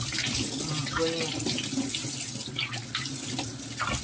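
Water running from a kitchen faucet into a stainless steel sink, with irregular splashing as a cat is rinsed under the stream.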